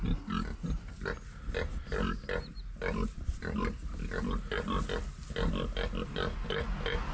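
Idaho Pasture Pigs, a farrowed sow and her newborn piglets, making a steady run of short grunts, about two to three a second.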